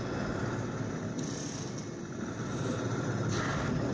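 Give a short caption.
Horizontal veneer slicer running.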